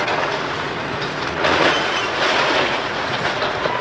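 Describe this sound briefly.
A hydraulic excavator demolishing a brick and timber building: the engine running under load under repeated crashes of falling masonry and splintering wood, with a thin whine coming and going.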